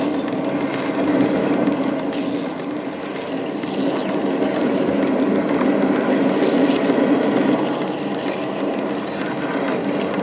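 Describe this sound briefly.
Small MN-80 lathe running steadily while a parting tool cuts into a 50 mm brass bar, parting off a blank: an even machine hum with faint irregular ticks from the cut.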